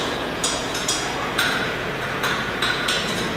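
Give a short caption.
A metal spoon clinking lightly against a glass beaker as salt is stirred into water to dissolve it.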